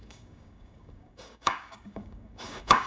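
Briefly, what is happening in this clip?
Kitchen knife slicing through a whole eggplant on a wooden chopping board.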